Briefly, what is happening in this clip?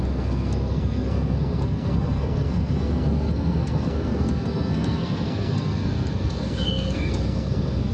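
LiAZ 5292.65-03 bus heard from inside the cabin while under way: steady engine and road rumble with whining drivetrain tones and scattered rattles. The tones dip in pitch early.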